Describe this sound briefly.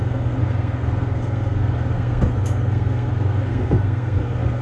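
Steady low mechanical hum.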